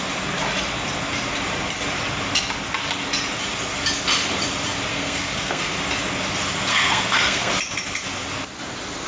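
Steady mechanical hum and rush of commercial kitchen equipment running, with a few light clinks of a spoon and dishes.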